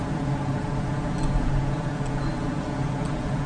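Steady low electrical hum and hiss from the recording microphone, with four faint clicks of a computer mouse spread through it.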